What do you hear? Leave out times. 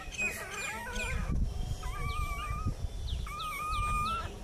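Puppy whimpering and whining: a long string of short, high-pitched, wavering cries, one after another.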